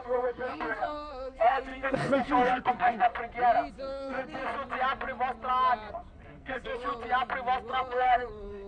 Torino Corso Regina Margherita, Torino TO, Italie - Turin - Prédicatrice
Turin - Italie
À l'entrée du marché - prédicatrices : "Give your life to Jesus Christ ! Do not die and go to hell !"